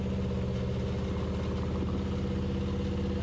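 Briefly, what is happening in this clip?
Rock bouncer buggy's engine running steadily at low revs.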